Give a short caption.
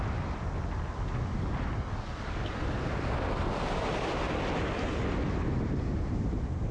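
Wind buffeting the microphone over the wash of small waves breaking in shallow water.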